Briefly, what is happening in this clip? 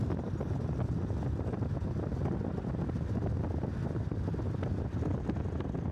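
Jet airliner passing overhead: a loud, steady jet roar that slowly fades.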